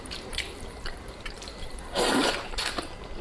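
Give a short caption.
Close-miked slurping and chewing of wide flat noodles from a bowl of spicy noodle soup: wet sucking slurps and mouth smacks in short bursts.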